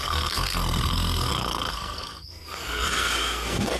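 A man snoring: one long rasping breath, a brief pause about two and a half seconds in, then another.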